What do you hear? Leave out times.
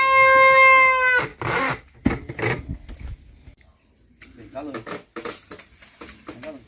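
Wooden Brazilian ox cart (carro de boi) 'singing' as it rolls: the wooden axle turning in its wooden bearing blocks gives a loud, steady, horn-like tone.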